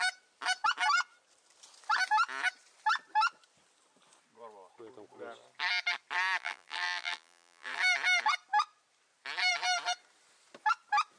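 Goose honking in quick runs of loud, close honks that break upward in pitch. About three and a half to five and a half seconds in there is a pause filled only by fainter, lower calling.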